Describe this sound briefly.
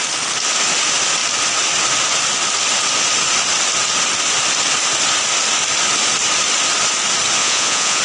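Heavy rain pouring down steadily, a dense even hiss that holds at the same level throughout.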